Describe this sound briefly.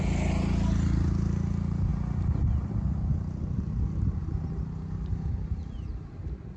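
A motor vehicle on a road.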